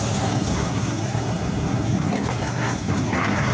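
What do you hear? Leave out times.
A concrete mixer running steadily, with workers' voices over it.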